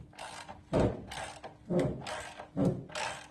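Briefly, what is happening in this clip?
Hand ratchet wrench clicking in quick runs of strokes while bolts are worked at the torque tube and transaxle of a Porsche 944, with a few louder metal knocks.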